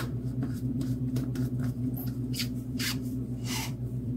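Blade lid being twisted and screwed onto a personal blender cup packed with cucumber, a string of short scratchy clicks and scrapes, over a steady low hum.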